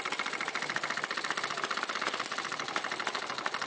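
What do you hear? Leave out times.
Small homemade model engines running together with a fast, steady mechanical clatter.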